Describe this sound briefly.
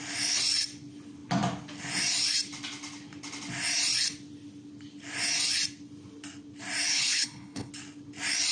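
Spyderco Paramilitary 2's CPM S30V steel blade drawn lightly along a Victorinox ceramic sharpening rod.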